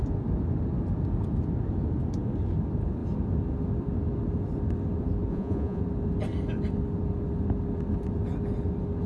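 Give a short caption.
Steady cabin noise of an Airbus A320-214 in flight: the low roar of its CFM56 engines and the airflow, heard from a window seat.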